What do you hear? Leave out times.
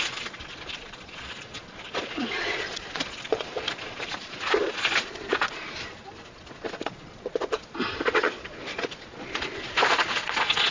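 Low, fairly quiet sound with scattered soft clicks and short, faint snatches of voices.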